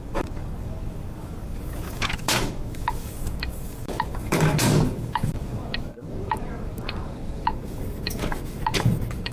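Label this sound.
clock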